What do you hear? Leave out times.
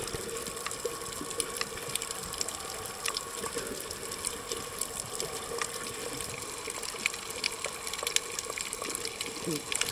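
Underwater sound picked up by a submerged camera over a coral reef: a steady wash of water with scattered sharp clicks and crackles, over a steady hum.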